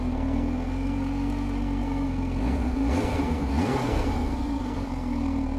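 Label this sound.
motorcycle engine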